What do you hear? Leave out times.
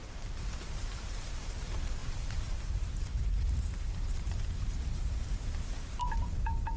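A steady soft hiss.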